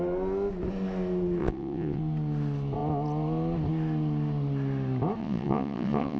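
Kawasaki ZX-6R inline-four engine under throttle while riding, holding fairly steady revs that sag slowly. About five seconds in it is blipped several times in quick succession, and the revs then fall away near the end.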